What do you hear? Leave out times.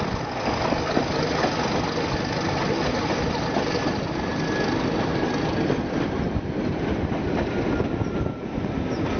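Diesel locomotive running along the line, heard from beside its cab: steady engine and wheel-on-rail noise with clicks over the rail joints. A high whine falls slowly in pitch throughout.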